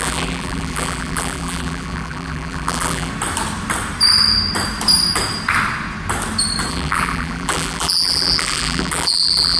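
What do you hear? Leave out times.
Table tennis ball clicking off the bats and the table, many bounces carrying a short high ping. The clicks come in two clusters of quick exchanges.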